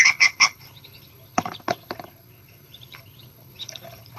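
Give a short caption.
Ducklings peeping in scattered bursts of shrill calls.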